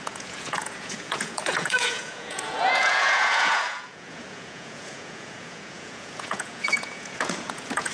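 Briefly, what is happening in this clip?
Table tennis rally.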